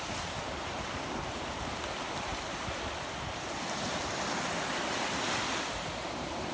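Surf breaking and washing up a sandy beach, a steady rushing wash that grows a little louder about two-thirds of the way through, with wind buffeting the microphone.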